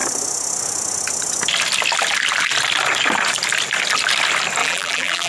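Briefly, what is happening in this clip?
Steady high chirring of insects, with a few sharp clicks of a knife as onions are peeled.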